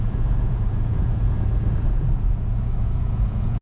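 BMW E30 Touring at highway speed heard from inside the cabin: a steady engine drone under heavy road and wind noise. It cuts off abruptly shortly before the end.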